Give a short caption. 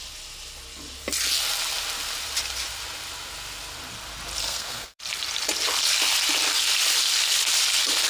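Diced raw papaya frying in hot mustard oil tempered with fenugreek seeds in a kadai: a steady sizzle with scattered sharp clicks.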